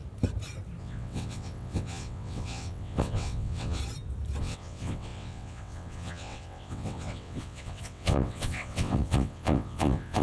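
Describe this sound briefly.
Cleaver chopping raw pork into mince on a wooden chopping board.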